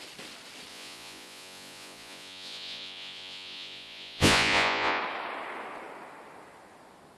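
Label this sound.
firecracker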